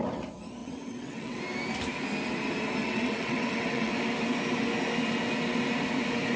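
Electric centrifugal juicer motor switched on. It starts suddenly and spins up with a rising whine over the first couple of seconds, then runs steadily at speed.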